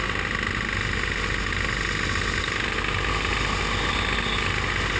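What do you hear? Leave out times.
Paramotor engine running steadily at high power.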